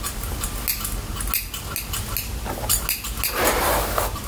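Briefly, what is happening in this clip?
Scissors snipping through wet hair.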